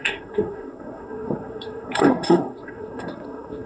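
A whisk clinking against a small glass bowl while beating egg and buttermilk: a few faint, scattered clinks, with two louder ones close together about halfway through.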